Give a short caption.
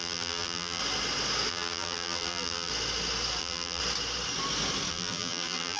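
Ashok Leyland bus's diesel engine running steadily, heard from inside the cab.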